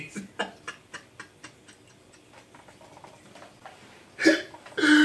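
A man's hard laughter in short rhythmic breathy pulses, fading out over the first two seconds, then a near-silent pause while he is doubled over, and a short burst of his voice near the end.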